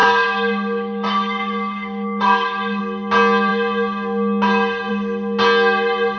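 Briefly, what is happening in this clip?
A single church bell rung in full swing (a distesa) by its wheel and chain drive.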